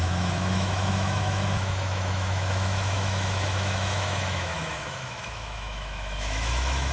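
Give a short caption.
CAT D6R XL bulldozer's diesel engine running hard as it pushes dirt.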